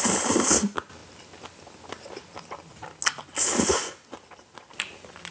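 Spicy black-bean (jjajang) instant ramen noodles slurped from a bowl, two loud slurps about three and a half seconds apart, with chewing and small wet mouth clicks between them.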